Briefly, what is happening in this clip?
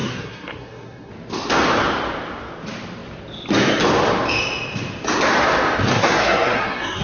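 A squash rally in an echoing glass-walled court: a string of sharp thuds as the ball is struck by the rackets and hits the walls, with short high squeaks of shoes on the wooden floor.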